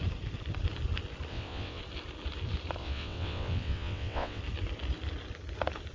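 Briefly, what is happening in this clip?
Bicycle tyres rolling over a gravel towpath: a steady crackling crunch over a low rumble, with a few sharp ticks from the stones.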